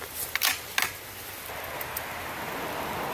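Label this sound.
rifle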